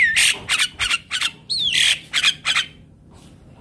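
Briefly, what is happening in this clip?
Javan myna singing vigorously: long runs of rapid, harsh chattering notes mixed with squawks and whistled glides, broken by a few short pauses.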